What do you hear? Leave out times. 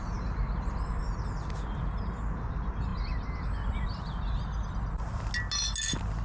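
Clinks and knocks of tea being made in a mug.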